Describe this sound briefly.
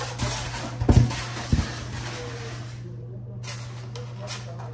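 Hands unpacking a diecast airliner model from a polystyrene foam tray: rustling of the model's clear plastic wrapping and foam scraping.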